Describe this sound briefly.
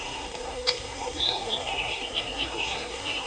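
Egyptian geese calling with short honks among a mix of high, rapid bird chirps, over a steady faint hum.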